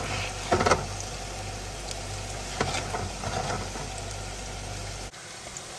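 Hot oil sizzling and bubbling around breaded chicken doughnuts deep-frying in an electric deep fryer basket, with a few light knocks. A low hum beneath cuts off suddenly about five seconds in.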